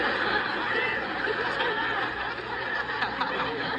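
Sitcom studio audience laughing in a sustained wave, heard through a tablet's speaker.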